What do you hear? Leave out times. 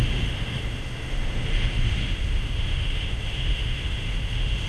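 Wind buffeting the microphone and a steady low rumble while riding a four-seat Poma chairlift uphill. A steady high whine drops in and out.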